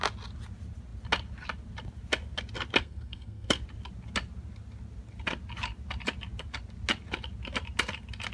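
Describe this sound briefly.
Screwdriver and 9 mm 50-round Glock drum magazine being worked by hand as screws are backed out of the drum's neck: irregular sharp clicks of metal tool on screw and of the magazine's parts knocking.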